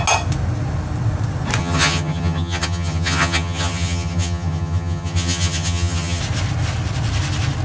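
Metal spatula knocking three times in quick succession against an iron frying pan, each with a short metallic ring, then one more knock about one and a half seconds in and a few lighter clicks as the pan is scraped out and set down. Near the end a faint rustle of a paper bag as sesame seeds are shaken out, over a steady low hum.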